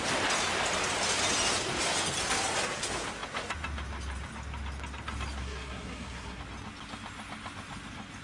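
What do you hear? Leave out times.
Concrete structures collapsing in a demolition.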